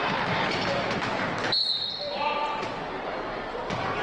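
A basketball bouncing on a hardwood gym floor amid crowd voices, with sharp knocks echoing in the hall. About halfway through a single short, high referee's whistle sounds, and the play noise drops away after it.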